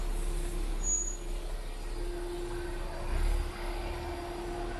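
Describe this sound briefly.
City street noise.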